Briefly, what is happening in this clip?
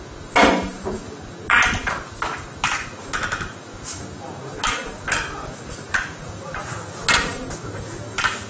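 Billiard balls clicking during play on a carom table: a string of sharp ball-on-ball clicks, five of them louder, several ringing briefly.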